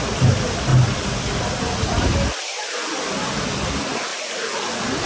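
Water splashing steadily as it pours off the tiered marble ledges of an indoor fountain into its basin. Two soft low thumps come about half a second and half a second in.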